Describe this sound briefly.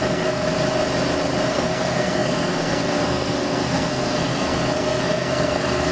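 Scroll saw running and cutting a wooden blank along a curved traced line: a steady motor hum over the hiss of the blade in the wood.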